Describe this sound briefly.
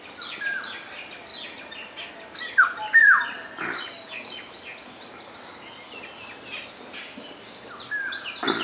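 Black-hooded oriole calling.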